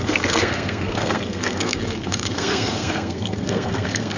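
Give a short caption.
Water splashing and lapping as a person swims in the water beside an inflatable boat, with irregular splashes from the strokes and a few louder surges of churned water.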